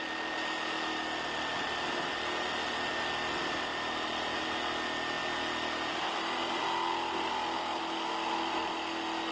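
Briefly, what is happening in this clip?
Corded hand-held electric saw running steadily as it cuts through wood.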